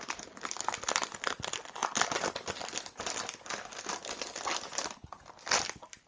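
Clear cellophane wrapping being peeled and crumpled off a perfume box, crinkling irregularly the whole time, with a louder crackle near the end.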